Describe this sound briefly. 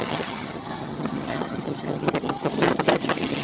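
Steady wind buffeting the microphone over the wash of small sea waves breaking on a sandy shore.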